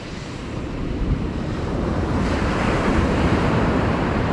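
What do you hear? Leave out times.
Surf breaking on a shingle beach.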